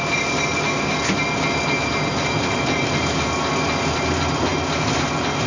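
Steady running noise heard inside the cab of a moving EMD F40PH-2 diesel passenger locomotive: engine and wheels on the rails, with no break or change.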